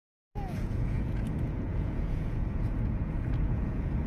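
Steady low rumble of a car driving, heard from inside the cabin, starting about half a second in.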